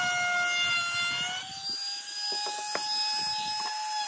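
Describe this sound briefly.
A power tool's electric motor whining steadily.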